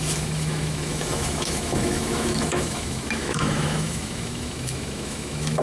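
Scattered light metallic clicks and clinks of a chuck key and jaws being handled at a metal lathe's chuck, the loudest about midway, over a faint low hum.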